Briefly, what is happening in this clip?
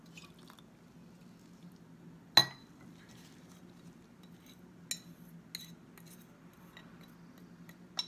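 Glass and dishes clinking as they are handled.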